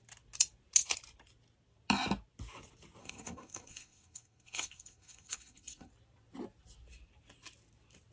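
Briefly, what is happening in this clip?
Scrap paper strips being handled and torn.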